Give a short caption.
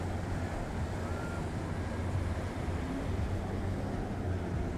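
Steady low engine drone of a cruise ship under way, with an even wash of water and wind noise over it.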